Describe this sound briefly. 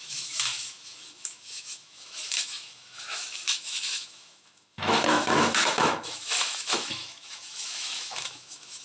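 Cassava leaves being pulled off their stalks by hand: short rustles and small snaps of leaves and stems, in scattered bursts.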